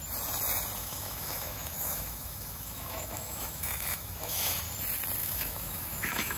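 Chicken kebabs on metal skewers sizzling over a charcoal grill: a steady hiss with a low rumble underneath.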